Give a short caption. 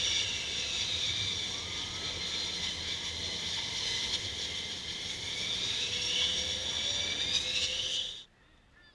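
USAF Thunderbirds F-16 fighter jets taxiing, their jet engines giving a loud, steady high-pitched whine of several tones over a low rumble.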